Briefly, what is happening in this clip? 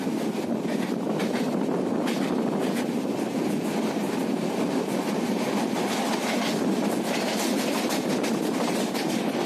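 Passenger train heard from inside the moving coach at an open door or window: a steady rumble of the wheels on the rails, with wheel clicks over the track joints.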